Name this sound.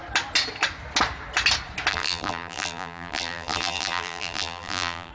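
hammer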